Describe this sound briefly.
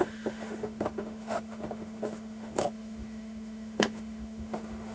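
Hands handling a hard plastic quadcopter frame: scattered light clicks, taps and scrapes.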